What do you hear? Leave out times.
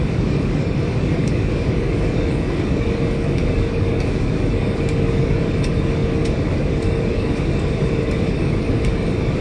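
Airliner cabin noise in flight: the steady rush of engines and airflow heard from a window seat, with a faint steady hum through much of it.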